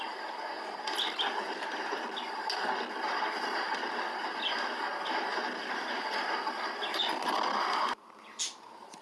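Steady road and cabin noise of a car driving at highway speed, with a few sharp clicks and rattles, cutting off abruptly about eight seconds in.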